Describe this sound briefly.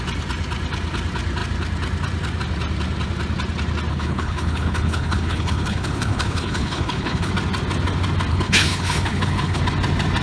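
Diesel-electric locomotive's engine working hard as it hauls a passenger train past, a steady deep drone that grows slowly louder.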